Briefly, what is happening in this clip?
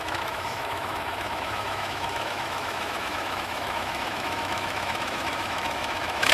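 Belarus MTZ-50 tractor's four-cylinder diesel engine running under load as it pulls a plough.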